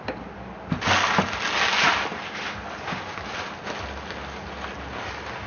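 Crumpled packing paper rustling and crinkling as hands dig through a cardboard shipping box. It is loudest from about one to two seconds in, with a couple of light knocks just before, then quieter rustling.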